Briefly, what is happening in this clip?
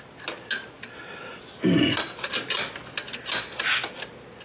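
Ratchet wrench clicking in two long runs of quick clicks, with a pause between them, as a bolt is run into the lower mount of a BMW's AC compressor. The bolt will not take up, which the owner suspects means stripped threads in the block.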